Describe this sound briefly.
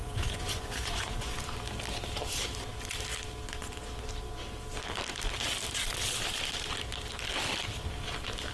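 Clear plastic zip bag crinkling in irregular bursts as it is handled, over a faint low steady hum.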